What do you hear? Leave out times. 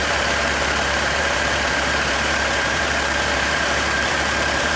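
1998 Caterpillar C12 inline-six diesel engine starting and settling into a steady idle.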